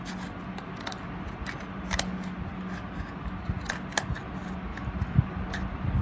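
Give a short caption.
Scissors snipping through the wall of a disposable cup in short, irregular cuts, each a sharp click, over a steady low hum.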